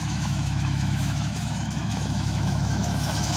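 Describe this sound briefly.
John Deere 5042D tractor's diesel engine running steadily under load while it pulls and drives a square straw baler through the field.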